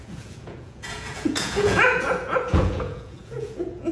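A woman's muffled, excited cries of delight through a mouthful of food: a few short cries that slide up and down in pitch, with a dull thump about three seconds in.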